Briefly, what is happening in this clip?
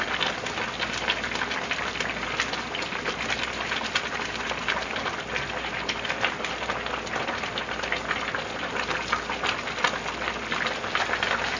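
Large stainless steel pots of pork-bone soup with dried radish greens boiling on the stove: a steady bubbling and crackling.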